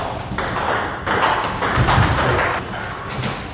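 Table tennis rally: the celluloid ball clicking off the rubber paddles and bouncing on the table, one sharp click after another about every half second.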